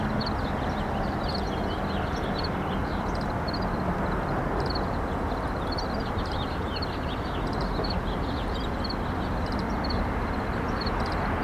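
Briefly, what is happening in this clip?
Outdoor trackside ambience.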